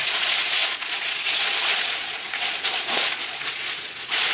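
Glossy wrapping paper crinkling and rustling as a package is unwrapped by hand, with a sharper crackle about three seconds in.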